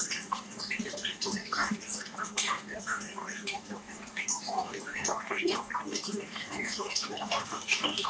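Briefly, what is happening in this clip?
Rain falling on a wet surface and standing water: a dense, irregular patter of drops splashing, over a low steady hum.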